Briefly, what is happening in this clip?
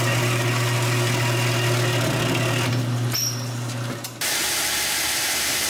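Metal-shop tool sounds in quick cuts.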